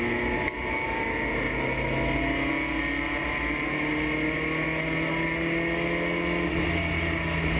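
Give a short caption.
Vintage race car's engine heard from its own open cockpit at racing speed: the pitch climbs slowly as it pulls through the gears, drops off into the corners and rises again.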